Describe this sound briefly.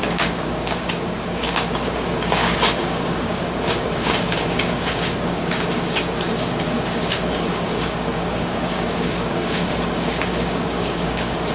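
Corgi puppy chewing and tearing at a brown paper bag.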